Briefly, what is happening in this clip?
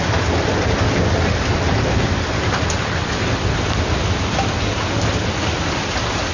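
Steady rain falling, with a low, continuous rumble of thunder rolling underneath and scattered drop ticks.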